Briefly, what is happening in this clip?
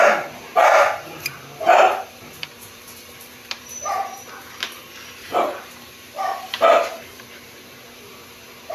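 A dog barking in short bursts.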